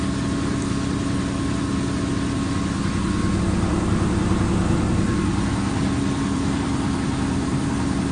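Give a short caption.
Arçelik front-loading washing machine running mid-cycle: a steady low hum from the drum and motor, with a thin motor whine whose pitch drifts slowly upward.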